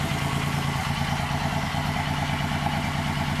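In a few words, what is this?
motorcycle engine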